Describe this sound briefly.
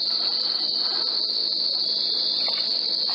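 Steady, high-pitched chorus of night insects.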